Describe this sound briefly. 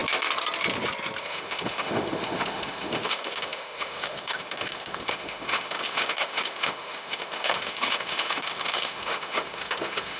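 Electrical wires and a steel fish tape being pulled through metal conduit fittings, heard as scraping and rustling with scattered clicks.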